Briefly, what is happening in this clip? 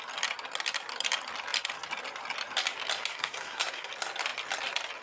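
Plastic balls rolling and clattering down a block-built plastic marble run's chutes, curves and funnel: a steady rattle made of many rapid clicks and knocks.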